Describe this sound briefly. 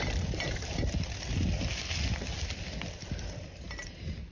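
Mountain bike ridden along a dirt trail strewn with dry leaves: knobby tyres rumbling over the ground, with frequent clicks, knocks and rattles from the bike over bumps.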